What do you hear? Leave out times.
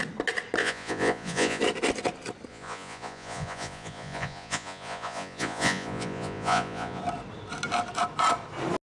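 Metal scraper blade scraping thick, syrup-like old oil sludge off the casing of a Type 69 tank gearbox, in quick, irregular strokes of blade on metal.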